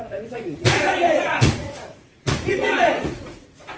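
Voices talking or calling out, with a couple of sharp knocks or thuds, one about a second in and one near the middle.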